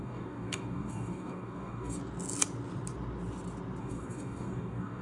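Paper rustling and crinkling as a small printed paper label is folded and pressed by hand around a miniature plastic toy bottle, with a few sharp clicks, the sharpest about two and a half seconds in.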